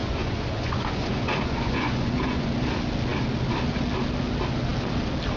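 A person eating crunchy cereal from a bowl: scattered faint crunches and clicks from chewing and the spoon, over a steady low hum.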